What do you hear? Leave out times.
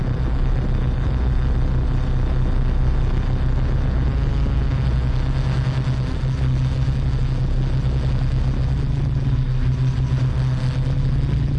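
Yuneec Typhoon Q500 4K quadcopter's motors and propellers whirring steadily in flight, their tones drifting slightly up and down in pitch.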